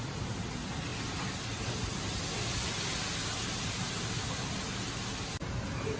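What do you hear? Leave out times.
Steady, even rushing noise of a commercial kitchen's background, with no distinct events.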